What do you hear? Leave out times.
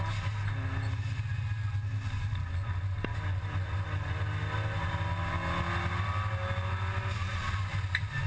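Race-prepared Mk II Golf GTI's supercharged G60 four-cylinder engine heard from inside the stripped cabin at race pace, its pitch climbing as it revs out and dropping back at each gear change or lift several times over, under a constant heavy rumble.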